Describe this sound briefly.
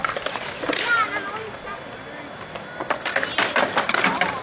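Skateboard wheels rolling on a concrete ramp, with repeated sharp clacks and knocks of boards on the concrete, over children's voices chattering and calling out.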